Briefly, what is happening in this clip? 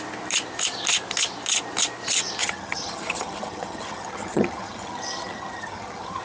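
The threaded metal battery tube of a tube mod is screwed together over an 18650 battery.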